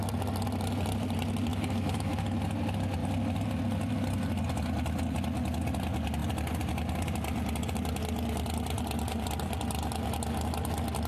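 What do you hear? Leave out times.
A dragster's V8 engine idles steadily at the starting line.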